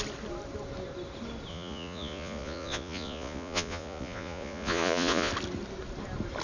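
A hooked bass thrashing and splashing at the water's surface: short splashes at the start, about four and a half seconds in and again near the end. Between them a bird chirps faintly and there are two sharp clicks.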